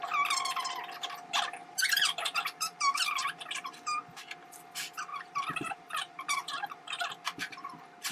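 Cardboard boxes and plastic-wrapped food packages being picked up, moved and set down on a wooden table: short knocks and crinkling plastic, over a faint steady hum that stops near the end.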